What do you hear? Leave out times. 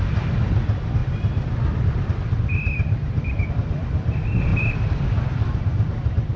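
Steady low rumble of street traffic.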